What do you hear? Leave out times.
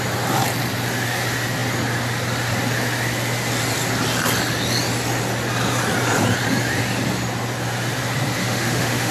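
Ninco and Scalextric Mini Cooper slot cars racing round the track: small electric motors whining up and down in pitch as the cars pass, with the rattle of the cars running in the slots, over a steady low hum.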